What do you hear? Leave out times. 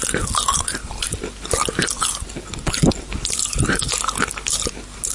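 Wet chalk being bitten and chewed right at an earphone microphone: close, irregular crunching throughout.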